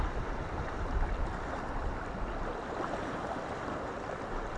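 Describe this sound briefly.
Fast river current in high water rushing over a stony bed, a steady loud rush.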